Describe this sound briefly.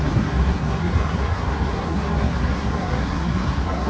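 Metrolink diesel locomotive standing at the platform with its engine running, a steady low hum with a thin constant whine above it.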